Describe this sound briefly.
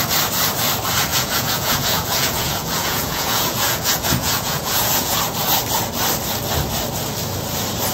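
A gloved hand rubbing and smearing acrylic paint across a stretched canvas, a continuous rub made of many short, quick strokes.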